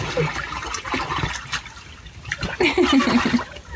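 A young child's short, high-pitched vocal call about three seconds in, over a light steady hiss.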